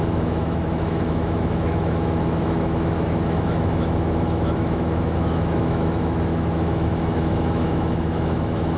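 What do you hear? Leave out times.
Small propeller airplane's engine and propeller droning steadily at cruise, heard inside the cabin.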